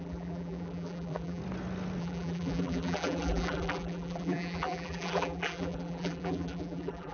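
Knocks and clunks of a dirt bike being pushed up an aluminium loading ramp into a pickup truck bed, several sharp bangs coming close together about halfway through, over a steady low engine-like hum.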